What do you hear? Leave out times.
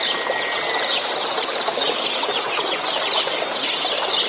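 Steady nature ambience: many small birds chirping and twittering over a continuous hiss like running water.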